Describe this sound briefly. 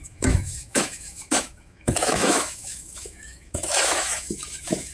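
Small hoe chopping into and dragging through wet clay-and-earth brick mud, breaking up the clods as it is mixed.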